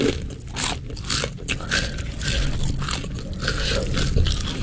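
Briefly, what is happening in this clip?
Close-miked eating: crunchy bites and chewing of crisp food, with many sharp crunches.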